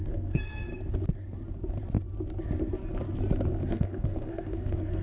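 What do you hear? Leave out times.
Cyclocross bike ridden over a rutted, snowy and muddy dirt track, heard from a camera mounted on the bike: a steady low rumble with rapid, irregular knocks and rattles as the tyres and frame jolt over the bumps.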